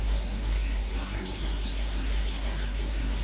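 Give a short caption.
Steady low hum with a faint high steady whine, and faint short chirps scattered throughout.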